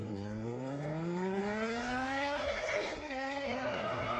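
Racing car engine revving up through the gears: a rising whine that drops briefly at a gear change about three seconds in, then climbs again.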